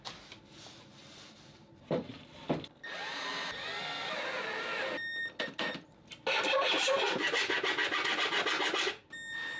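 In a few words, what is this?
cordless drill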